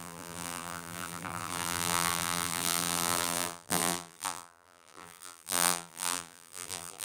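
Trowel spreading mortar across a tile wall: a steady scraping for about four seconds, then a handful of short, separate scraping strokes.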